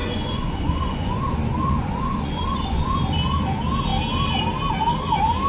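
An emergency vehicle's siren, one tone rising and falling in pitch about twice a second and growing a little louder near the end, over a low steady rumble.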